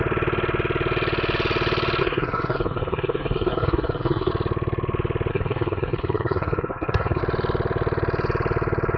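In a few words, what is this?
mini bike engine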